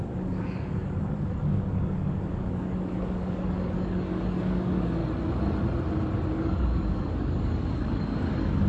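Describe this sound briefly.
Steady outdoor background rumble and hiss, slowly growing louder.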